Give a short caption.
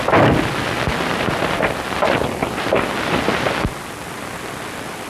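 Crackle and pops of a worn, damaged old film soundtrack.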